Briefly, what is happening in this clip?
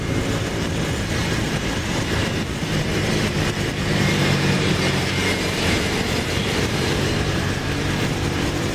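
Ducati motorcycle's V-twin engine running steadily at freeway cruising speed, its note drifting slightly up and down with the throttle, under heavy wind and road noise.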